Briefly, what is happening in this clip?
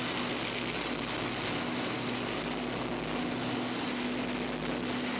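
A motorboat's engine running steadily under the rushing water of its wake.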